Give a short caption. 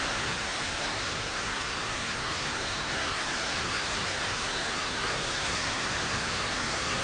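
Steady rain falling, a dense, even hiss that holds at the same level throughout, with no single drops or thunder standing out.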